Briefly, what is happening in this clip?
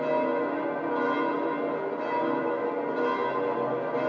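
Bells of St Peter's Basilica pealing in a continuous, even run of strikes, their tones ringing on and overlapping.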